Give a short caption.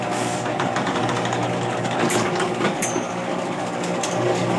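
Raynor Pilot 2265 garage door opener running the door down: a steady motor hum with rattling and scattered clicks from the drive. The owner says it is a lot louder than it should be, from a fault he hasn't traced.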